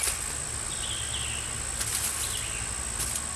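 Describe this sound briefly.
Insects droning on one steady high pitch, with a few short, sharp clicks, about four, as a stick is poked into a smouldering pile of dry twigs.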